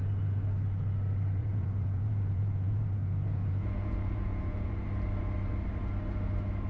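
Tractor engine running steadily under the cab, a loud low hum whose tone changes about halfway through.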